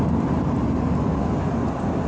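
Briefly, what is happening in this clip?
Steady road and engine noise inside the cabin of a moving car.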